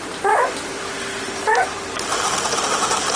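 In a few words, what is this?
puppy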